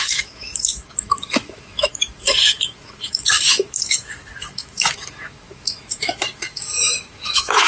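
A person chewing food close to the microphone during a mukbang: irregular wet clicks and smacks from the mouth. A louder noisy burst comes near the end.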